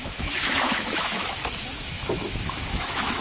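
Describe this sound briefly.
Canoe paddles dipping and splashing in river water alongside the boat, over a steady hiss of moving water.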